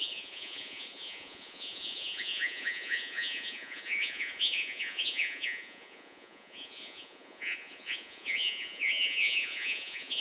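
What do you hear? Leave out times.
Several birds chirping and singing.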